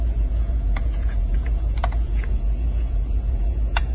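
A few short sharp metallic clicks as the piston of a Stihl MS 362 chainsaw is worked by hand, its connecting rod seized on the crank pin from a failed crank-pin bearing, over a steady, evenly pulsing low hum.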